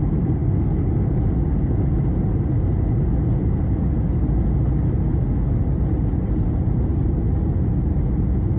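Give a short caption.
Inside the cabin of an Airbus A321 landing.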